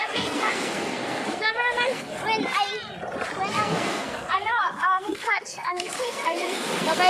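Shallow seawater splashing around a child's legs as he wades and scoops with a plastic bucket. Children's high voices call out over the splashing through much of it, loudest near the end.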